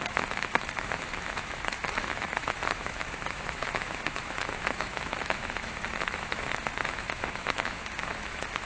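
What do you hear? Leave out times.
Light rain falling, a steady hiss with many small drop hits close to the microphone.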